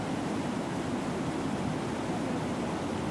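Whitewater rapid rushing: a steady, loud wash of churning river water.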